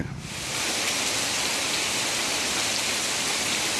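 Heavy rain falling on leafy shrubs and trees, a steady even hiss that starts abruptly about half a second in.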